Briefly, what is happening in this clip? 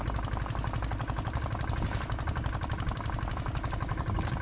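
An engine running steadily with a low, even hum. A few short clicks and rattles come from crawfish being sorted by hand in a plastic crate.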